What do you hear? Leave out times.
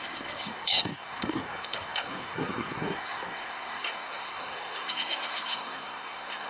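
Outdoor ambience with birds calling.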